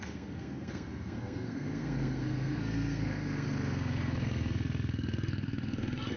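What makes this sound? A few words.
vehicle engine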